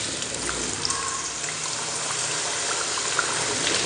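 Raw potato cubes deep-frying in hot oil, a steady sizzle with fine crackling, just after they were dropped into the pan.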